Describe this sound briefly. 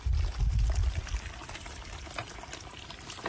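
Wind buffeting the microphone.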